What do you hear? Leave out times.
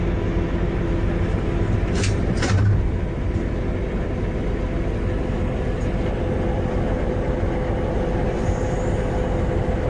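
John Deere 9620R four-track tractor running steadily under way.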